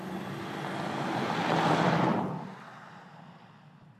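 Porsche Cayenne S with its 3.6-litre twin-turbo V6 driving past on a dirt track: the engine and the tyres on the loose surface grow louder to a peak about two seconds in, then drop away quickly as it goes by.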